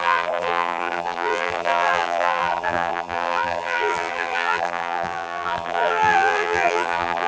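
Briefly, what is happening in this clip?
Spectators shouting and calling out, many voices overlapping without a break, with a few dull thuds.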